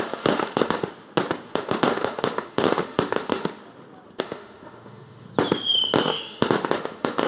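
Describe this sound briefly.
Aerial fireworks going off in rapid series.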